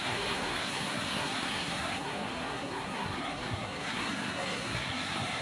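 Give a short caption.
Steady rushing noise of a heavy rainstorm over deep floodwater, an even hiss with an irregular low rumble underneath.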